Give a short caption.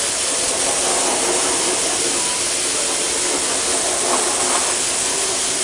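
Lego Technic model's small electric motors and plastic gears whirring as it drives and turns, with a steady hiss and a faint wavering whine.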